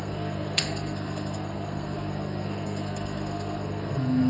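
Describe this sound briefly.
Steady low electrical hum.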